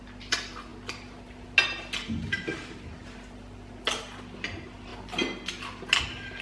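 Mouth sounds of someone eating fried chicken with their hands: a scattered string of sharp wet smacks and clicks from chewing and licking fingers. A faint, steady low hum runs underneath.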